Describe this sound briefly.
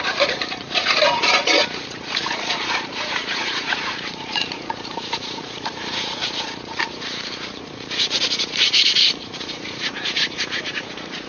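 A metal canteen cup and pot being scoured by hand with leaf litter and forest-floor grit as a natural abrasive: irregular scraping and rustling with scattered metal clinks.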